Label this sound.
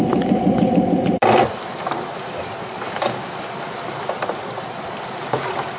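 lobster pot hauling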